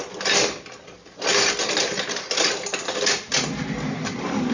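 Metal kitchen utensils clattering and clicking in a string of sharp knocks.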